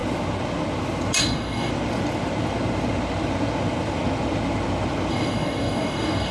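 A single sharp metallic clink, a spoon striking the stainless steel mixing bowl of filling, about a second in. It sits over a steady background rush.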